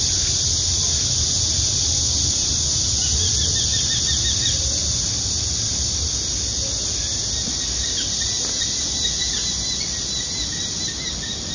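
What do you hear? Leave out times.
Steady, high-pitched insect buzzing, with a bird giving several runs of rapid, repeated call notes through it.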